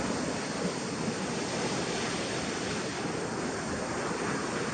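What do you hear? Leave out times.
Waterfall rushing.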